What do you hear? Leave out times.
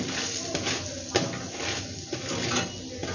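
A paratha sizzling in oil on a flat tawa, with a steel spatula repeatedly pressing and scraping it around the pan in quick, irregular strokes.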